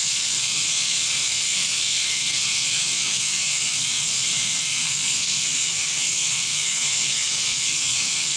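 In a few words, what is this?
tap water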